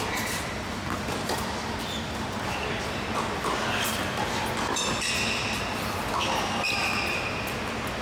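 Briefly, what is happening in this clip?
Tennis rallies on a hard court: sharp racket strikes and ball bounces at irregular intervals, with brief high squeaks of tennis shoes on the court surface, over steady low background noise.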